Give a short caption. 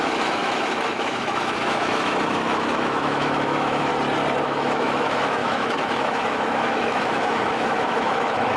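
Four-wheeler (ATV) engine running as it drives along, its note holding steady most of the time.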